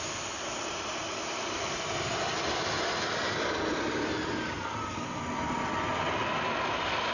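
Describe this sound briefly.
Radio-controlled A-4 Skyhawk model jet's engine running as the model taxis close past.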